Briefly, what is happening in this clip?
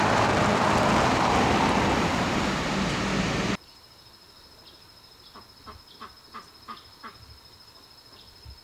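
A car driving past on a road.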